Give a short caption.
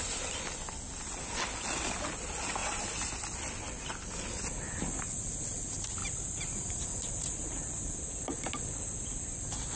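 A steady high-pitched chorus of insects, with a few faint clicks and knocks scattered through it.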